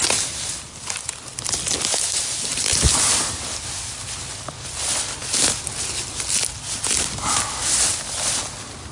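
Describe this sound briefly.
A hand rummaging and pulling through dense grass littered with small plastic fragments, rustling and tearing the blades. It comes in irregular bursts, with a few sharp snaps.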